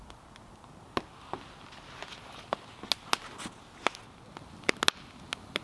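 Campfire of damp twigs and deadfall crackling, with sharp irregular pops and snaps about two a second.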